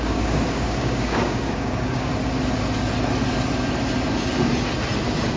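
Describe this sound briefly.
Concrete pump truck running while pumping concrete up its boom: a steady heavy machinery din with a constant hum.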